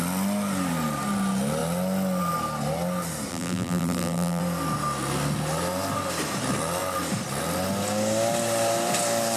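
Rock-crawler buggy's engine revving up and down over and over, about once a second, as it works over large boulders; near the end it holds steadier, higher revs.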